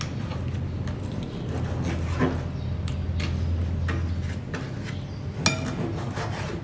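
Kitchen knife cutting through raw pork belly on a plastic cutting board, with a few light knocks of the blade against the board, the sharpest near the end, over a faint low hum.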